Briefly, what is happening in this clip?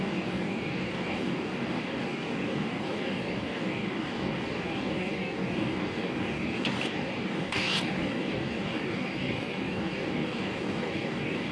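Steady rushing background noise inside an Airbus A320 cockpit, ventilation and airflow.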